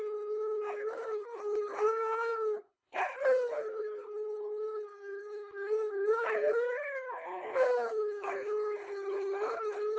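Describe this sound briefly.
An Alaskan malamute and a Siberian husky howling together in long held howls near one steady pitch, with small slides up and down.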